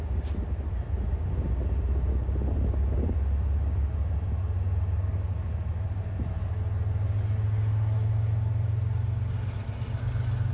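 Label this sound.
diesel locomotive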